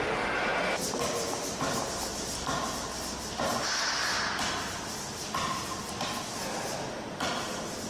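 Light knocks and scrapes of hand work at a table, coming roughly once a second, with a louder hissing scrape about four seconds in.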